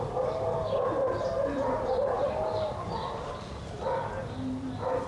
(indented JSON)
{
  "title": "Calle, Mercedes, Buenos Aires, Argentina - Casa",
  "date": "2018-06-16 15:00:00",
  "description": "En el patio de la casa donde viví mi infancia.",
  "latitude": "-34.64",
  "longitude": "-59.43",
  "altitude": "38",
  "timezone": "America/Argentina/Buenos_Aires"
}